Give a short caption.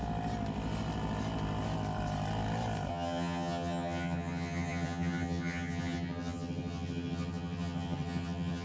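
Quad (ATV) engines: one runs steadily close by, while another quad climbs the sand slope, its engine pitch wavering up and down.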